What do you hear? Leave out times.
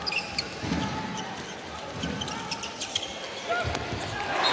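Indoor handball play: the ball bounces on the court and shoes squeak.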